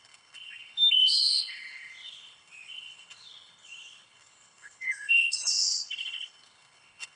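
Small birds chirping and singing: a string of short, high calls and trills, with the loudest clusters about half a second in and again around four and a half to five and a half seconds in.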